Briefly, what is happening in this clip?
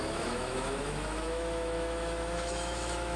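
A Caterpillar C7 diesel engine is running to power a bucket truck's hydraulic boom, with a steady low hum under a whine.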